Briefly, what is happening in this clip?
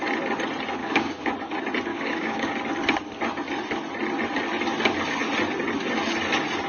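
Half-bag tilting-drum concrete mixer running on its 2 HP single-phase electric motor: a steady mechanical running sound as the drum turns, with scattered clicks and knocks from the mix tumbling inside.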